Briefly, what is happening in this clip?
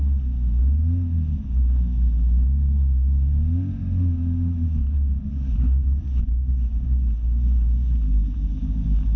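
Jet ski engine running at speed.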